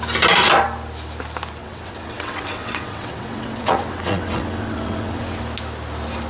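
Sheet-metal radiator shroud clanking and scraping as it is handled and offered up to a tractor radiator. The loudest clatter comes about half a second in, then a single knock about four seconds in and a light click near the end, over a steady low hum.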